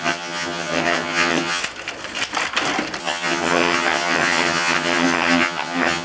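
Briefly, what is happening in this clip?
Old wooden fence panels and slats knocking, scraping and cracking against each other as they are pulled about by hand: a busy, irregular run of wooden knocks.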